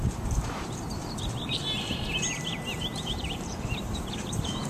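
A small bird twittering in a quick run of short, high chirps, starting about a second in, over steady low background noise.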